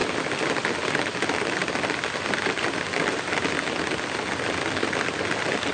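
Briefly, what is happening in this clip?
Steady light rain pattering on water and leaves, a dense, even crackle of drops.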